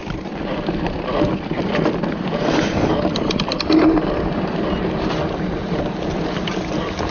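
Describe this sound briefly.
Mountain bike rolling along a dirt singletrack: continuous tyre noise on dirt and stones, with rattles and knocks from the bike over bumps.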